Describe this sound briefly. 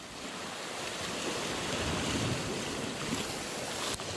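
Sea waves washing and breaking against shoreline rocks, a steady rushing surf that swells and ebbs, with wind buffeting the microphone.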